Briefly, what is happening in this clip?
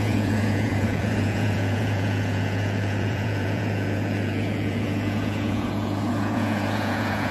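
Heavy rain and strong wind buffeting the microphone in a storm.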